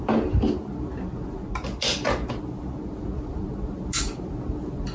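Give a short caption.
Handling noise: clicks and rustles of a plastic plug and its cable being handled and the plug pushed into a wall socket.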